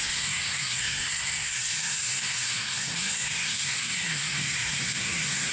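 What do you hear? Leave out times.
LPG gas torch flame burning steadily with a constant hissing rush while aluminium is being welded with a filler rod.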